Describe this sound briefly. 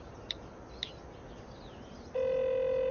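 A few faint light clicks.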